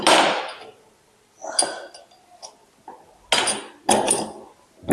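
Steel pipe and bench vise being handled as the pipe is set into the jaws: about five separate short knocks and clicks, some with a brief metallic ring.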